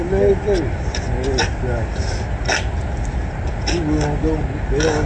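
Indistinct talking from a few people over a steady low outdoor rumble, with a handful of short sharp clicks.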